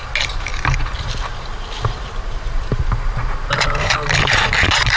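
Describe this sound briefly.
Scraping and rustling right at a helmet-mounted camera as a climber brushes against rock and leafy branches. Scattered small knocks and a steady low rumble run under it.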